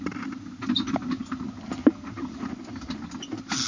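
Light scattered clicks and rustles over a steady low hum, with a few sharper ticks about one and two seconds in and a short hiss near the end.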